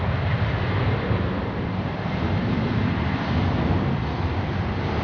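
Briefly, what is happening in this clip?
Twin turbofan engines of an Airbus A330-300 airliner running as it taxis.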